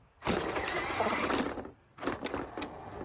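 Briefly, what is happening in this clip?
Radio-controlled monster truck in two short bursts of driving over snow: electric drive running with tyres crunching and clicking through snow and slush.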